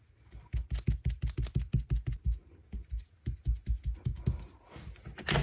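A handheld ink dauber tapped rapidly, about eight taps a second, pouncing toffee ink through a stencil onto paper, in two runs with a short pause between them. A louder short clatter comes near the end.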